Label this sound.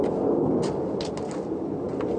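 footsteps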